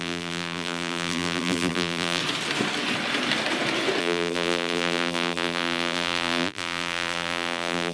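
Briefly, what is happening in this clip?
Hornby OO-gauge model train, a Duchess-class locomotive hauling carriages, running on the layout track: a steady rattling hiss of the motor and wheels on the rails with faint clicks over the rail joints and points.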